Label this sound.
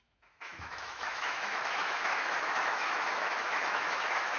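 applause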